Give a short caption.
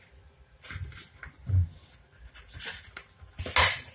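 A sheet of paper being folded and pressed flat by hand, rustling and sliding on a hard countertop.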